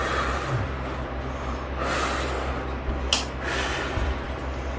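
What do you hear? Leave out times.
A person breathing close to the microphone.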